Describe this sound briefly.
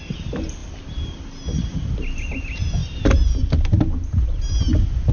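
Songbirds singing along the shore.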